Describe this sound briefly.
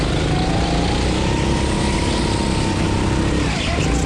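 Go-kart engine at racing speed, its pitch climbing on the straights and dropping sharply several times as the kart slows for corners.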